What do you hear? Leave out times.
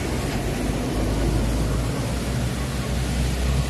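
Heavy diesel truck engine running.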